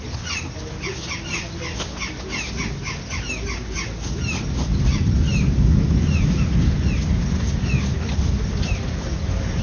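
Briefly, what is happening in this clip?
Birds chirping over and over in short, quick, falling chirps.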